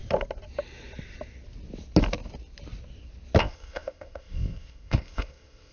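Footsteps crunching in snow: a handful of separate heavy steps, roughly one every second and a half, over a steady low rumble.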